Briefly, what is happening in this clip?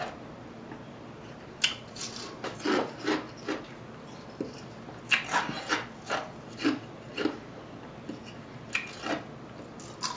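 Eating and dish-handling noises at a meal table.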